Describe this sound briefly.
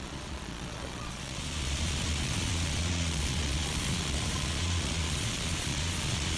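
Rows of fountain jets splashing into a pool.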